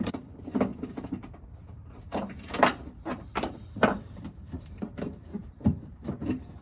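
Plastic access cover in a pickup truck's bed wall being worked loose and handled, giving an irregular run of clicks and knocks.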